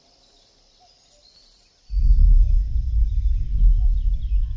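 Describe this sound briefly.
Outdoor garden ambience: scattered short bird chirps over a faint steady high insect hum.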